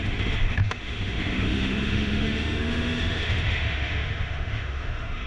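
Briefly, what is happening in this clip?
Engine of an off-road vehicle revving up and down over and over as it is ridden hard over rough ground, with clatter from the ride.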